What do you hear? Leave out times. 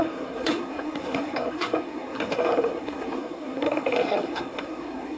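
Metal tweezers clicking and scraping inside a computer's DVD drive while working out a stuck match: a string of irregular clicks and short rattles, over a steady hum.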